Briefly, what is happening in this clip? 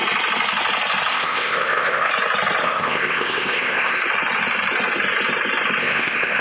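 Prakash stationary diesel oil engine running steadily, belt-driving a thresher that is threshing sorghum, its drum and blower adding a dense steady rush.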